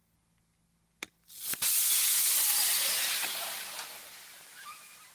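A hammer knocks a screwdriver into a lithium-polymer (LiPo) battery pack twice, about half a second apart. The punctured cell then vents thick smoke with a loud hiss that starts suddenly, peaks, and slowly fades over about four seconds.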